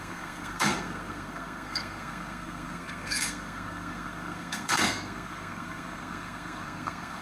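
Metal-on-metal clanks of a stainless-steel grill rack and its handle against the body of an electric high-temperature steak grill: two sharp clacks about four seconds apart, with a few lighter clicks between and near the end.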